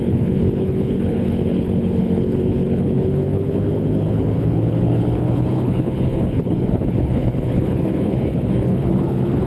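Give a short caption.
Ducati 1199 Panigale's Superquadro V-twin engine at track speed, its pitch rising and falling repeatedly as it revs up and shifts, under heavy rushing wind noise on a fairing-mounted camera.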